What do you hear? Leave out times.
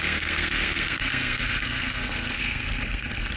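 Yamaha Raptor 700R quad's single-cylinder four-stroke engine running under way, over a steady hiss of tyres on snow.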